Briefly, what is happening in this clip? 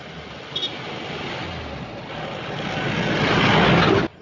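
A dump truck approaching and passing close by.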